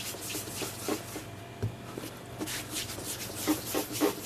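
Hands rolling and pressing a small ball of brioche dough on a wooden worktop: soft rubbing with a scatter of light, irregular taps.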